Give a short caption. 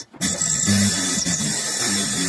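An overhead hoist lifting a Model A Ford coupe body off its chassis.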